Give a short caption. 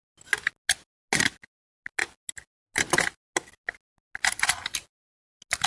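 Scattered small clicks and taps of a die-cast metal toy crane and its lattice boom being handled and fitted together by hand.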